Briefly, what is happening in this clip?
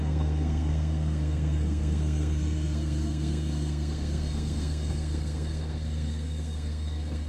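Komatsu crawler excavator's diesel engine working hard as the machine climbs past on its tracks.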